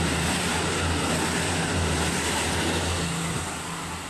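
KiHa 85 series diesel railcars running through the station without stopping: the low drone of the Cummins diesel engines under a loud rush of wheels on rail. The sound holds loud for about three seconds, then fades as the train pulls away.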